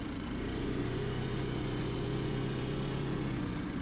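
ATV engine running steadily as the quad rides along a muddy trail; the revs dip at the start and pick back up about half a second in, then hold even.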